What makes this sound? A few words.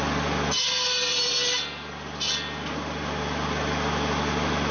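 buzz saw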